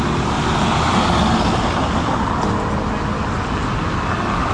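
Steady road traffic noise from city streets, with cars running by.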